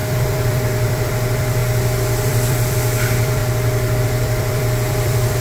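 Steady low hum of running machine-shop equipment, with two fainter steady higher tones over it.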